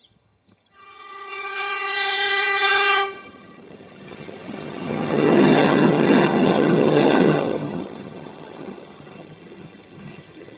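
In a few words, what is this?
train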